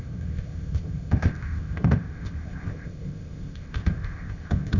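Sparse, irregular small clicks and taps from desk work with a pen, papers and a laptop, over a low steady room hum.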